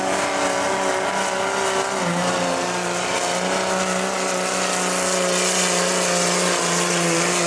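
Diesel pickup truck engine running flat out under heavy load as it drags a weighted pulling sled, a loud steady drone that drops slightly in pitch about two seconds in and then holds.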